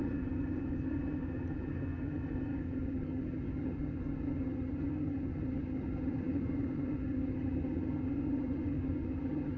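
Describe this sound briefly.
Steady in-flight cabin noise of an Airbus A320: CFM56 jet engines and airflow, a constant low rumble with a steady hum over the first part.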